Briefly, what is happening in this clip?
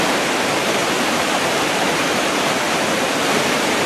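Water pouring over a waterfall on a river, a steady, even rush of falling and churning white water.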